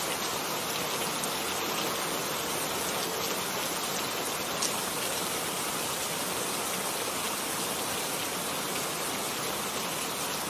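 Steady rain falling: an even, unbroken hiss of drops, with one slightly louder drop tick about four and a half seconds in.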